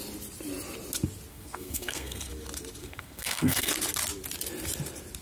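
Shiny foil wrapper of a hockey card pack crinkling as it is handled, with a run of sharp crackles about three seconds in as scissors cut across the top of the pack.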